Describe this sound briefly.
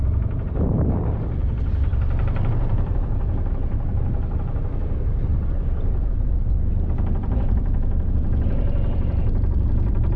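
A C-Dory boat's engine running at a steady low drone while the boat is under way.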